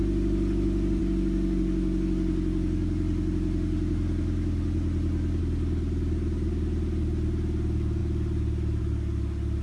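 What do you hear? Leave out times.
A 2007 Mazda MX-5 Miata's 2.0-litre four-cylinder, heard at the tailpipes through a Goodwin Racing Super-Q stainless steel exhaust.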